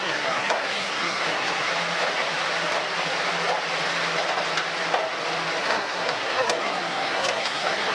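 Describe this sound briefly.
A firewood processing machine's engine running steadily at constant speed, with frequent short knocks and clatter over it.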